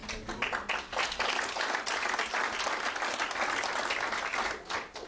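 Audience applauding, rising quickly at the start and dying away near the end.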